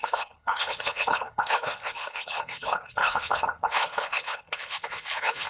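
A pestle (ulekan) rasping and scraping in repeated strokes against a flat Indonesian mortar (cobek), grinding whole garlic cloves, shallots, red chilli and salt into a spice paste.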